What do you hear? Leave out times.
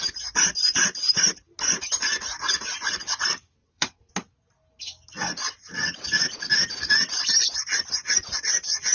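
Small hand file rasping back and forth across the tip of a 2.5 mm rust-proof wire, shaping the point of a large eel hook.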